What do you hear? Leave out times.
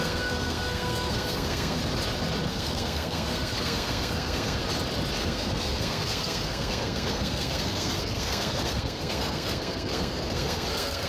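Passenger train running on the line, heard from inside a carriage near an open door: a steady rumble and rush with wheels clattering over the rail joints.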